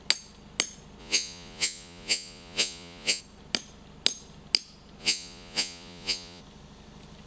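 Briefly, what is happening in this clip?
A hammer driving metal tent pegs into the ground.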